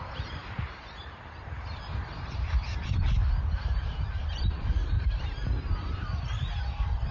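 Open-air field ambience: irregular low rumbling gusts and thumps on the microphone, with faint bird calls higher up.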